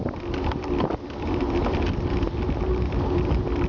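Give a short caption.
Wind buffeting a bicycle-mounted camera's microphone while riding along a road, with a low rumble from the tyres on tarmac and a steady hum.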